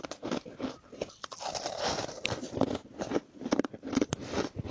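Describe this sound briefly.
Crushed ice being bitten and chewed close to a microphone: many sharp crunches in quick succession.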